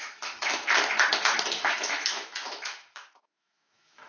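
A small audience applauding, the clapping loudest about a second in and thinning out, then cut off abruptly about three and a half seconds in.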